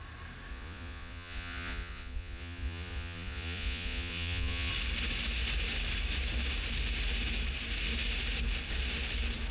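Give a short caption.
Riding a BMW R1200 motorcycle: the flat-twin engine running under a low road rumble and wind rushing over the microphone.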